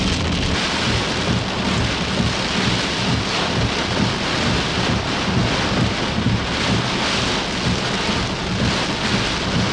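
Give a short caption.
Heavy rain pounding steadily on a vehicle's windshield and roof, heard from inside the cabin, with a low rumble underneath.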